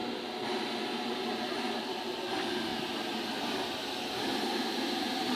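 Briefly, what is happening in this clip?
Steam locomotive moving slowly past at close range, giving a steady hiss of steam with no distinct chuffs.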